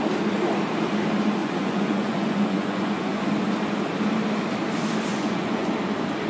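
R188 subway car standing at the platform with its doors open: steady hum and rush of its onboard equipment, with a constant low drone.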